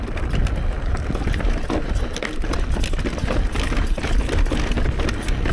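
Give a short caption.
Electric mountain bike (Mondraker Crafty) ridden over rough rocky trail: tyres rolling over rock and the bike rattling, with many short knocks. Wind rumbles on the action camera's microphone throughout, and the noise surges and eases as the speed changes.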